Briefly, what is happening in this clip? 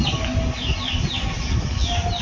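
Outdoor ambience of birds calling, many short high calls and short held notes repeating throughout, over a steady low rumble.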